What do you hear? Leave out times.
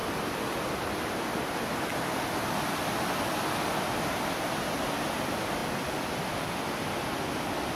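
Steady rushing of a rain-swollen, muddy stream in flood, churning over rocks.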